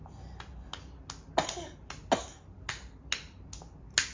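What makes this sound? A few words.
hand clap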